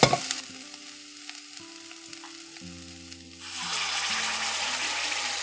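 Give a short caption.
Spinach purée sizzling in a hot stainless steel kadai while a metal spatula stirs it, with a few scrapes and taps of the spatula against the pan.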